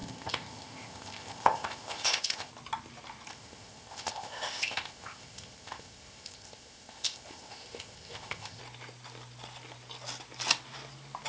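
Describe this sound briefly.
Close-miked chewing and mouth sounds of someone eating.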